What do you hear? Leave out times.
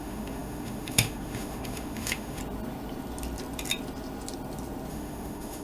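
Steady faint hiss and hum from the radio kit's output played through an amplifier, with no station coming through clearly.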